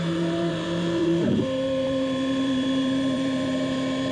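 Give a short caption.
A few clicks.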